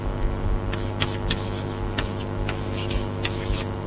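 Chalk writing on a chalkboard as an equation is written out: faint, scattered short taps and scratches of the chalk, several a second.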